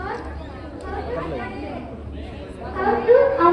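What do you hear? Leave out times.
Speech only: a voice speaking over a microphone and loudspeaker.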